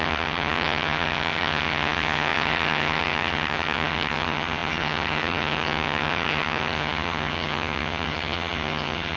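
Steady outdoor city street noise: a continuous even rushing roar with no distinct events.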